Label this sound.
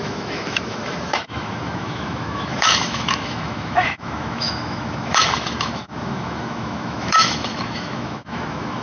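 softball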